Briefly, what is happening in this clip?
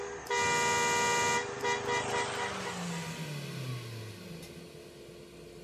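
Trucks passing on a highway, sounding their horns: a quick string of short toots.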